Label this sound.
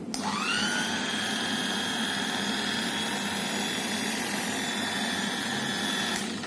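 hair clipper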